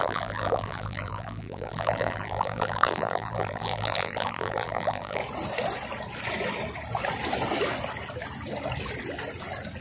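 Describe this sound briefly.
Gentle seawater lapping and trickling among flat shoreline rocks, in small irregular splashes.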